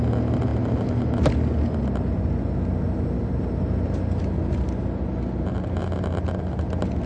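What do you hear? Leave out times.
Interior sound of an MCI D4000 coach bus under way, its Detroit Diesel Series 60 inline-six diesel running steadily from the rear.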